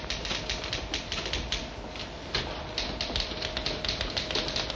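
Typewriter keys clacking in quick, irregular strokes.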